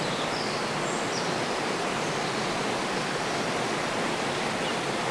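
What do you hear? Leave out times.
Rushing water of a mountain waterfall and stream.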